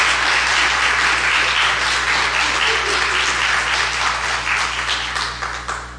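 Church congregation applauding after a baptism, the clapping thinning out and dying away near the end.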